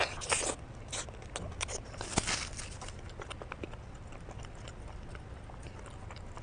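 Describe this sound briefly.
Close-miked chewing of boiled eggs in masala gravy: soft, wet mouth sounds and small clicks, with several louder smacking bursts spread through, over a steady low hum.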